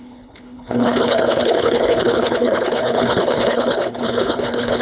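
A 1941–42 Singer 151W1 walking-foot industrial sewing machine sewing through denim at speed, a fast, steady, even-paced run of stitches. The stitching starts about a second in, after a brief stop where only a low steady hum is heard.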